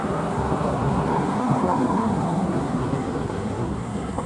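Road traffic on wet asphalt: a loaded Mitsubishi Fuso Canter dump truck's diesel engine running among passing cars and motorbikes, with tyre noise that swells a little about two seconds in.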